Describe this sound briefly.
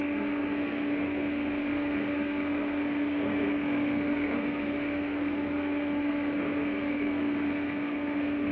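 Inside the passenger cabin of an LVS-86 tram: a steady electrical hum that holds one pitch throughout, over a continuous rumbling noise of the running tram.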